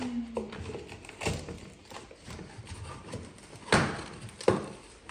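Cardboard shipping box being opened by hand: scraping and rustling of cardboard flaps and packing tape, with two sharp knocks about a second apart near the end.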